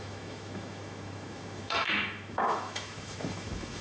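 Snooker shot: a sharp click of the cue tip on the cue ball about two seconds in, a second click a moment later as the cue ball strikes the yellow, then a louder knock about half a second after as the yellow drops into the corner pocket.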